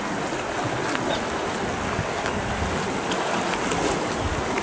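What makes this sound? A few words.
wind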